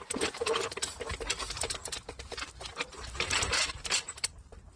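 Quick, irregular metallic clicking and rattling as a trolley floor jack is handled and its handle worked, dying away a little before the end.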